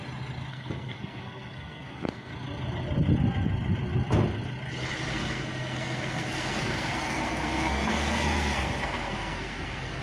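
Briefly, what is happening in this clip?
Street ambience under snowfall.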